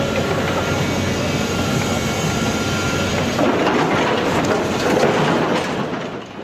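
Tracked demolition excavator with a steel shear attachment working on rubble: engine and hydraulics running under a steady clatter of steel and debris, fading out near the end.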